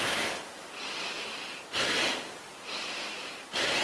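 A woman's rhythmic pumping breath during fast breath-paced exercise: louder breaths alternate with softer ones, a pair about every two seconds, each breath matched to moving between a squat and a forward fold.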